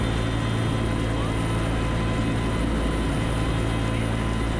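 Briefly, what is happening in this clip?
Bell UH-1 Huey helicopter heard from inside the cockpit in low flight coming in to land.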